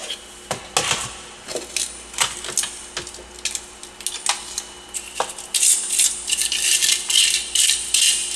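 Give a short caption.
Powdery freezer frost being crunched and chewed close to the microphone.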